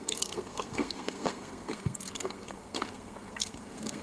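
Close-miked chewing of raw shrimp coated in fish roe and spicy seafood sauce: a steady run of short wet clicks and crunches.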